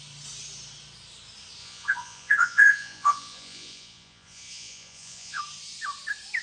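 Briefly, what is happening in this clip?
Male straw-headed bulbul singing loud, rich warbling phrases of quick notes.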